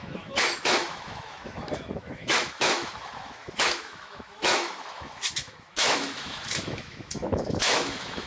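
Gunshots from rifles on an outdoor firing range: about a dozen sharp reports at irregular intervals, a few in quick pairs, each with a short echo.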